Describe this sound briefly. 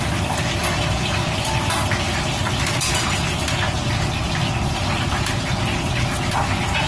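A knife carving a roast duck in a metal tray: scattered clicks and taps of the blade on bone and tray.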